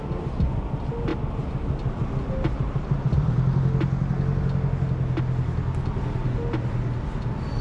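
Busy city street traffic, with a motor vehicle's engine rumbling close by for a few seconds in the middle.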